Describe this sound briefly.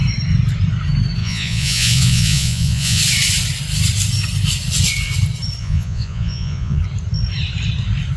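Forest ambience.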